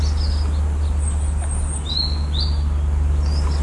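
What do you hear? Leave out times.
Garden songbirds chirping and singing in many short, scattered calls, over a steady low rumble.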